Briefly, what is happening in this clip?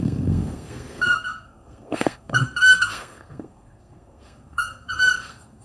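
A squeaky plush elephant toy being chewed by a dog, squeaking in quick pairs and threes, about a dozen squeaks in all.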